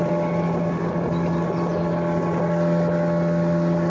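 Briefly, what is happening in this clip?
Outboard motor of a small open boat running steadily under way, a constant-pitched drone that holds the same speed throughout.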